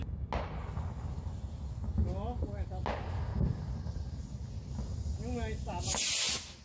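Consumer fireworks going off: four sharp bangs, spread over the first half, then a loud hiss lasting about half a second near the end.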